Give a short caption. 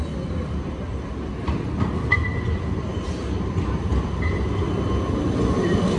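A Siemens Combino tram running along street rails toward the listener.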